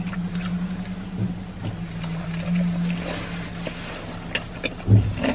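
Close-up chewing of fried chicken sandwiches, with faint soft crunches and mouth clicks scattered through, over a steady low hum. A short, louder low sound comes near the end.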